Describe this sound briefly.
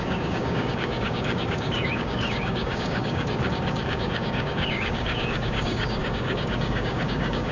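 A dog panting in a quick, steady rhythm, with short bird chirps coming in now and then over it.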